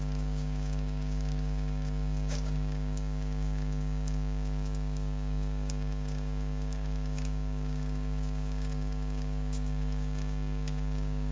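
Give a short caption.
Steady low electrical mains hum.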